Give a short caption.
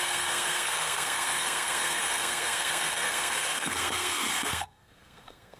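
A few light clicks.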